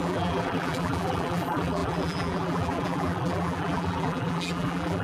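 Steady roadside traffic noise, with a few light clicks from the steel serving spoon, pot and tray as rice is dished onto a plate.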